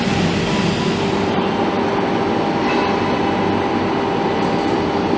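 Turbofan jet engine running steadily: an even rushing noise with a constant whine over it.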